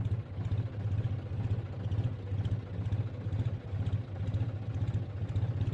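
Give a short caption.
John Deere 5050D tractor's three-cylinder diesel engine running at low revs, pulling in first gear low range with no throttle given. It makes a low, steady throb that swells and eases in a slow rhythm.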